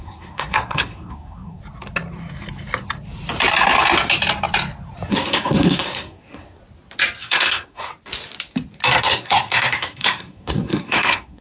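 Plastic cherry-ball string lights clicking and rattling against each other and their wire as they are pulled down and bundled up. The clatter comes in irregular spells, busiest about three and a half seconds in and again toward the end, and stops abruptly shortly before the end.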